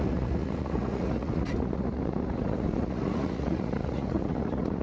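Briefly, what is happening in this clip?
Steady road and engine noise of a moving car, heard from inside the cabin.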